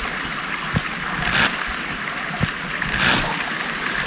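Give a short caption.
Steady rush of a forest stream running, with scattered soft scrapes and rustles of soil and fine roots being dug out by hand.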